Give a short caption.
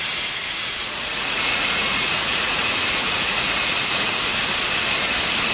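Table saw running as it rips the edges of a walnut and epoxy resin panel.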